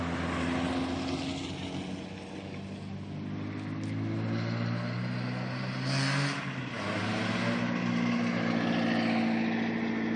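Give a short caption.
Race-prepared touring cars climbing a hill-climb course one after another, their engines revving hard through a hairpin. The pitch rises and falls with each gear change as each car accelerates past.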